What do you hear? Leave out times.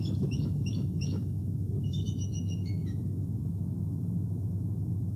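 A bald eagle calling.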